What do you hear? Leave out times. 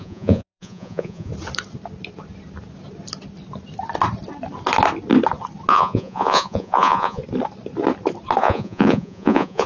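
Close-up chewing of baked clay.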